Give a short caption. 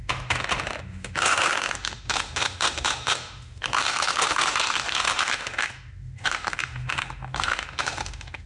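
Close-up handling of plastic chewing-gum containers.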